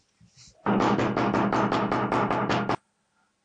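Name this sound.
hammer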